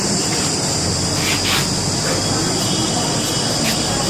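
Steady high-pitched insect chorus, like crickets, running without a break under faint background noise.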